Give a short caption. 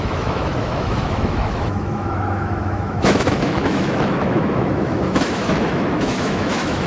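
Explosive demolition of high-rise buildings: a long noisy rumble of collapsing structure.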